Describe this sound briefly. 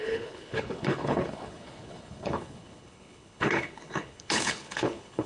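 Plastic toy dinosaurs being set down among glass pebbles, stones and pieces of wood: a scattering of separate light clicks and clacks.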